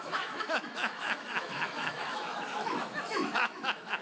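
An audience chuckling and laughing, mixed with scattered murmured talk.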